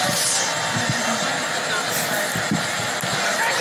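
Steady background ambience of a cricket TV broadcast, an even hiss-like noise with faint distant voices and a couple of short sharp knocks late on.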